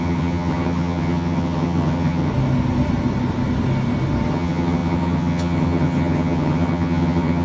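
Steady machine hum with a low drone and a faint higher tone, unchanging throughout, and one faint click about five seconds in.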